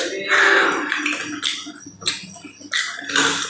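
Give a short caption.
Close-up mouth sounds of a person eating chicken curry by hand: wet chewing, lip smacks and sharp mouth clicks.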